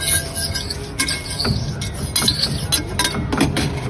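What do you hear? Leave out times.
Metal spatula scraping and clinking irregularly across a hot, oiled iron dosa tawa as the oil is spread, over a faint sizzle.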